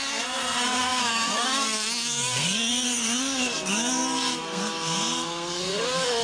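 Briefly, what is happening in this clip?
Several 1/5-scale petrol RC cars' small two-stroke engines revving hard and dropping back as they race, their pitches climbing and falling and overlapping one another.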